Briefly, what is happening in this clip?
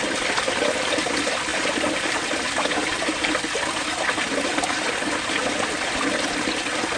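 Steady flowing water, a trickling stream, running on without a break.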